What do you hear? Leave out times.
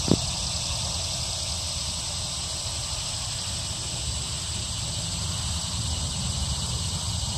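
Steady high-pitched insect chorus that runs unbroken, over a low rumble, with three faint clicks.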